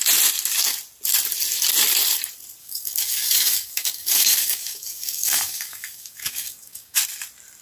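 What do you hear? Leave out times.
Dry brushwood and twigs rustling and crackling as they are gathered and handled, with steps crunching on dry leaves and stones. It comes in irregular bursts with short pauses between.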